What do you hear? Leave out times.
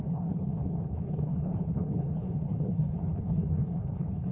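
Steady low rumble of a running motor vehicle, with a constant hum.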